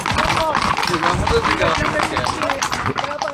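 Hooves of several horses clip-clopping on an asphalt lane, a quick irregular patter of strikes that fades toward the end. Faint voices of the riders sound underneath.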